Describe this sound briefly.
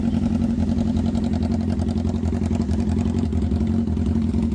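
Honda CBR600 F3 inline-four engine idling steadily through a short aftermarket silencer, running smoothly after its rebuild.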